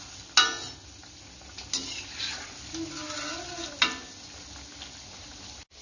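Corn cutlets deep-frying in hot oil in a metal kadhai, a steady sizzle, with a perforated metal spatula knocking against the pan three times as they are turned over.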